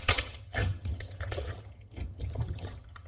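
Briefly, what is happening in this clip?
Thick glossy slime with clay mixed in being stretched, folded and poked by hand, giving dense rapid sticky clicks and pops.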